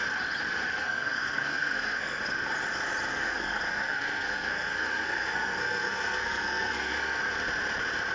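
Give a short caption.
Racing go-kart running at race pace, a loud steady high whine that holds without letting up.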